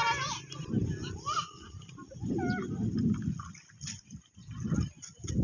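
Children's voices at the water's edge: a high, wavering call about a second long at the start, then scattered short calls. Irregular low rumbling noise on the microphone runs underneath.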